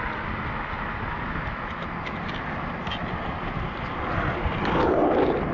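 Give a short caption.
Steady wind rush and road noise of a bicycle ride, heard through a handlebar or helmet action camera.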